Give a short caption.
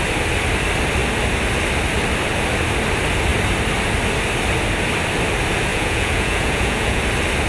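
Fountain water pouring heavily from concrete spouts and crashing into a pool: a steady, unbroken rushing and splashing.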